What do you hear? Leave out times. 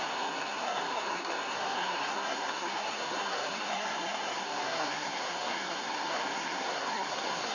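Steady hiss of a handheld gas torch flame held on an aluminum outboard skeg, heating it for aluminum welding rod; the metal is just short of hot enough for the rod to wet out.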